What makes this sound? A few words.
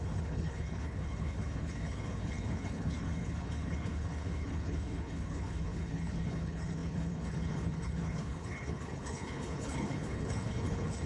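diesel locomotive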